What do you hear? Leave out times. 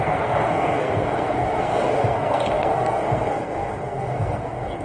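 Amusement ride car in motion: a steady mechanical rumble and whir.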